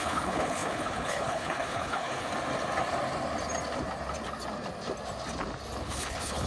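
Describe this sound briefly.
Crawler bulldozer's diesel engine running under load as it pushes dirt with its blade, with the steady clatter of its steel tracks.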